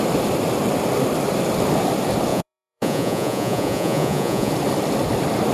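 Rushing water of a mountain torrent tumbling over boulders, a steady, even rush that cuts to silence for a split second a little under halfway through.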